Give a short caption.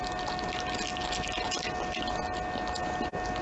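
A Keeshond chewing and licking food off a tabletop.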